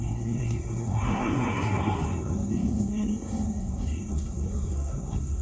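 A cow mooing once, a long moo that starts about a second in and fades out after a second or so.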